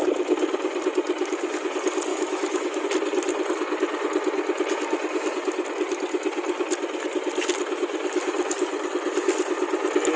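Small boat engine running steadily with a fast, even putter.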